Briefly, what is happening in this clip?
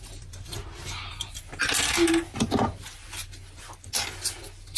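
Walnuts being cracked open with pliers and the shells picked apart by hand: scattered sharp cracks and snaps and small clicks of shell pieces, bunched in places, with quiet gaps between.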